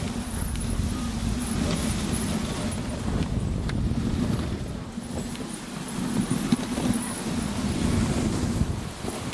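Dog sled moving over snow behind a husky team: a steady rumbling hiss of the runners on the snow track, with wind buffeting the microphone.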